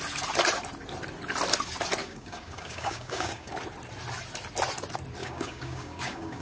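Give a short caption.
Wet cloth being squeezed and kneaded by rubber-gloved hands in a basin of ferrous sulfate (tunjung) mordant solution.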